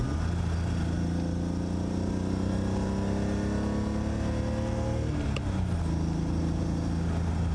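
BMW E30 engine heard from inside the cabin, pulling through a gear with revs climbing steadily. About five seconds in, the revs drop with a short click as the driver shifts up, and the engine then runs on steadily in the next gear.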